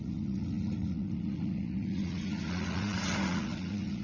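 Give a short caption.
Jet ski engine running at a steady cruising speed close by.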